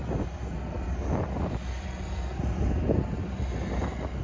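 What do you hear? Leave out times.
Huddig 1260 B backhoe loader's diesel engine running steadily while its hydraulic backhoe arm swings and extends.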